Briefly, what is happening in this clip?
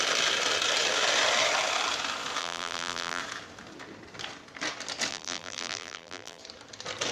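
Dried chickpeas poured from a plastic bag into an empty Pringles tube.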